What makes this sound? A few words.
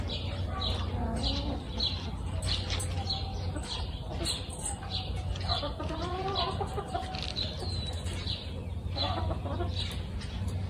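chicken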